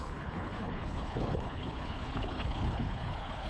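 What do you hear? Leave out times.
Steady road traffic noise from cars passing on a dual carriageway.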